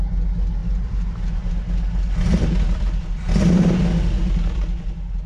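Jeep CJ7 engine idling through a true-dual exhaust with headers and two Borla mufflers and no catalytic converters, a quiet exhaust note with a slight lope. Two brief louder swells come in the middle.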